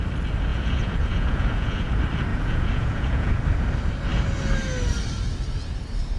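Steady wind rumble on the microphone under the whine of an FMS Super Scorpion electric ducted-fan model jet. The whine's pitch drops about four and a half seconds in as the jet passes.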